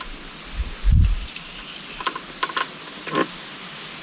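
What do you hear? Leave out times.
Spinning fishing reel being worked by hand, giving scattered light mechanical clicks.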